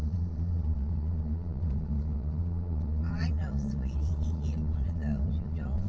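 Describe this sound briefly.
Steady low road and engine rumble heard inside the cabin of a car driving along at road speed.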